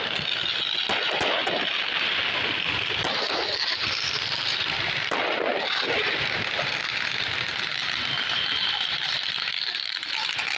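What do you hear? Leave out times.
Fireworks going off: irregular sharp bangs and cracks over a dense crackling hiss from ground fountains spraying sparks.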